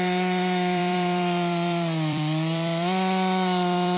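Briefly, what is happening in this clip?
Husqvarna 365 Special two-stroke chainsaw revving up and cutting through a log at a steady high pitch that sags slightly under load.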